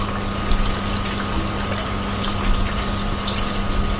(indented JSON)
{
  "title": "Sasino, summerhouse at Malinowa Road, yard - lazy fountain",
  "date": "2015-08-16 00:40:00",
  "description": "lazy trickle of the fountain and a buzzing pump supplying the flow at the neighboring house.",
  "latitude": "54.76",
  "longitude": "17.74",
  "altitude": "23",
  "timezone": "Europe/Warsaw"
}